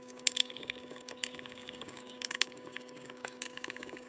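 Screwdriver backing self-tapping screws out of the wooden cabinet of a speaker, giving light scattered clicks and scrapes, with small metal screws dropped onto a workbench.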